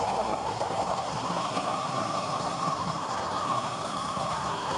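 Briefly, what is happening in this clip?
Homemade 28-hole, 4-inch-chamber used-oil burner running with a blue flame: a loud, steady rush of burning oil vapour and air.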